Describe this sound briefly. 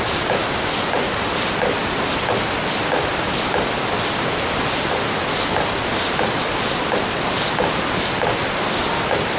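Eggbot egg-drawing robot at work: its stepper motors turn the egg and swing the pen arm in short moves while the felt-tip pen scratches on the eggshell.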